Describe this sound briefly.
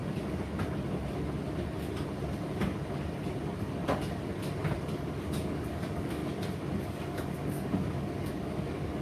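Indesit IDC8T3 condenser tumble dryer running: a steady hum from the motor and fan as the drum turns, with irregular light clicks and knocks from the tumbling load.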